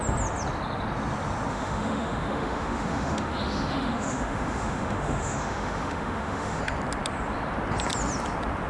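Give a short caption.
Steady, distant jet rumble of a British Airways Airbus A320neo with its Pratt & Whitney geared turbofans descending high overhead, while small birds chirp repeatedly in short, high, quick calls.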